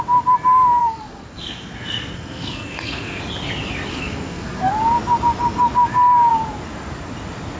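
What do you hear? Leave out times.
Wild birds calling in tropical forest.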